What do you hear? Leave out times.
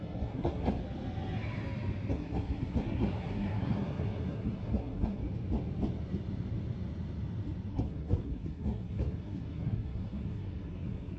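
Hitachi Rock (ETR521) double-deck electric multiple unit pulling out, its rumble fading away.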